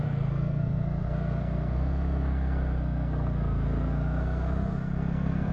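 Motorcycle engine running at a steady pitch while riding along the road.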